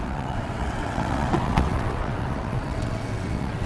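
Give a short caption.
Road traffic at a busy city intersection: a steady rumble of car and scooter engines passing.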